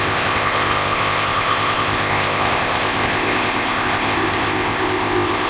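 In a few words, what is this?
diesel engine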